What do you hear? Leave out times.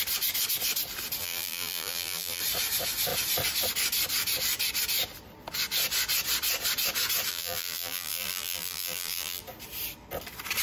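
Hand sanding with a folded sheet of sandpaper: quick back-and-forth scratching strokes over a small flat piece, roughing up its surface for fresh flocking.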